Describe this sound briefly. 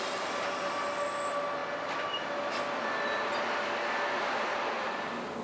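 ČD class 151 electric locomotive hauling an express passenger train, with rail noise and a motor whine that falls in pitch as the train slows into the platform.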